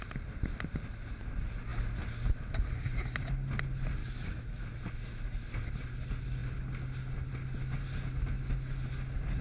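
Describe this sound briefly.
Ranger Comanche bass boat running fast across choppy water: the steady drone of its outboard motor under the rush of wind and water.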